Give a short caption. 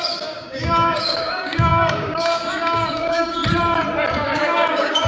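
Basketball bouncing on a hardwood gym floor: a few low thumps, with a held, wavering voice calling over the echoing gym noise.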